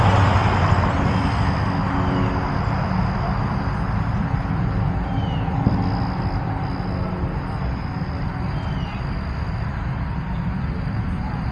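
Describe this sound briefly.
A car passing on a road.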